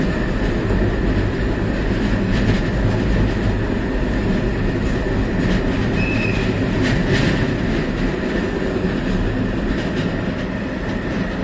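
Passenger train running along the line, heard from its rear BDs450 coach: a steady rumble of wheels on rails with a few faint clicks and a brief high squeal about five and a half seconds in.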